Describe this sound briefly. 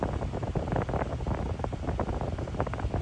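Steady road and wind noise inside a moving car's cabin, with a constant rushing and irregular buffeting.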